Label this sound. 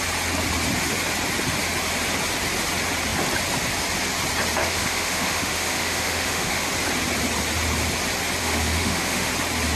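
excavator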